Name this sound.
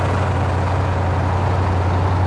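truck engine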